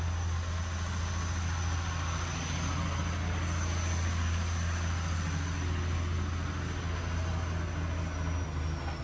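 An engine running steadily at idle, a deep constant hum.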